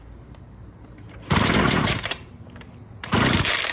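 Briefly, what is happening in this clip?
Ryobi RY3714 37cc two-stroke chainsaw being pull-started on choke.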